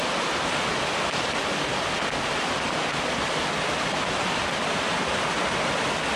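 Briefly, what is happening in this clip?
Rushing creek water, a steady even rush that grows slightly louder.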